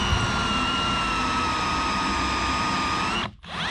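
Power drill spinning up and running steadily with a high whine as it drills out an aluminum hinge rivet. It stops briefly about three and a half seconds in, then spins up again.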